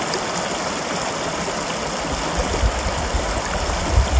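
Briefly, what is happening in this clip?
Snowmelt stream running over rocks: a steady rushing hiss.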